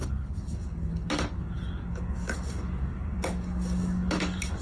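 A handful of light clicks and taps from hands handling a sneaker's glued midsole and outsole and the toothpicks propping them apart, over a steady low hum.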